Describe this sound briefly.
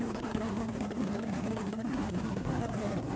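Motorcycle engine running steadily at parade pace, picked up by a camera mounted on the bike, with other motorcycles in the column around it and wind rushing over the microphone. The sound is very loud and unbroken.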